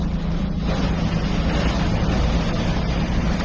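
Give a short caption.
A stopped truck's engine idles with a steady low hum inside the cab, under gusts of storm wind and rain buffeting the cab that grow louder.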